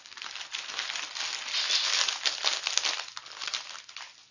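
Plastic packaging of a diamond painting kit crinkling as it is handled: dense rustling with many small clicks, dying away near the end.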